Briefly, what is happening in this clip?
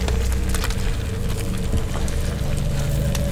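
Campfire crackling with scattered sharp pops, over a steady low drone.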